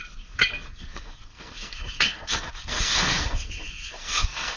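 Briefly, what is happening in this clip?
Chickens clucking, among a series of short rasping noises that come one after another.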